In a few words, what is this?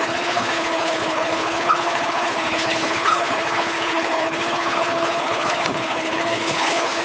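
boat engine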